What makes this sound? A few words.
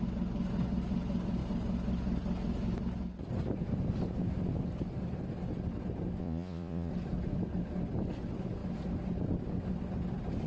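boat engine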